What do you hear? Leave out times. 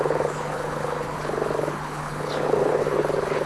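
Frogs croaking, call after call in pulsing bursts with short breaks, over a low steady hum.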